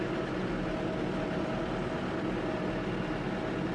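Blue New Holland loader tractor's diesel engine running steadily as it drives along a snowy track, with a steady whine over the engine.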